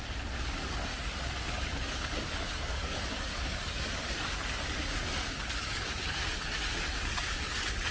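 Small water fountains splashing: a steady, even hiss of falling water with a low rumble underneath.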